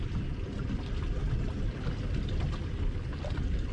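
Water sloshing against a boat's hull, with low rumbling wind on the microphone; a brief sharp sound near the end.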